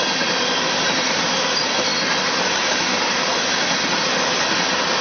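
Union Pacific freight train of covered hopper cars rolling past: a loud, steady rush and rattle of steel wheels on the rails.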